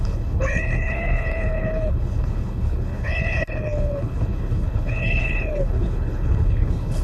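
Black-and-white stray cat meowing three times, the first call the longest, each held at an even pitch.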